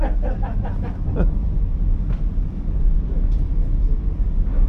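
Steady low rumble of a ferry's engines heard on its vehicle deck, with a few faint knocks over it.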